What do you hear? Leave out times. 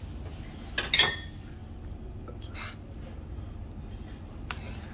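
Metal spoon clinking against a pot of stew and tableware in scattered taps.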